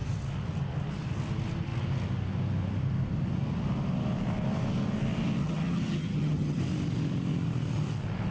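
Several sport quads (ATVs) revving hard together as they launch and race side by side in a sand drag race, the engine pitches shifting as they accelerate.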